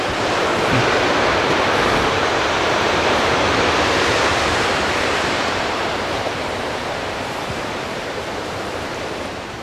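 Sea surf rushing, swelling for a few seconds and then easing off.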